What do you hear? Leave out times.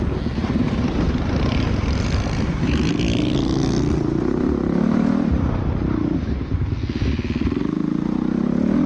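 Motocross dirt bike engine heard from on the bike, revving up hard and dropping off again and again as the rider accelerates and backs off around the track.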